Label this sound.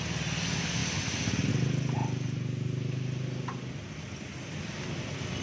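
traffic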